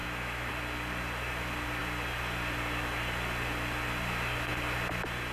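Open Apollo 11 air-to-ground radio channel between transmissions: a steady hiss with a low hum. Two brief clicks come about four and a half seconds in.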